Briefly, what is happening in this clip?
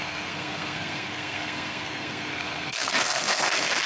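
A steady hum.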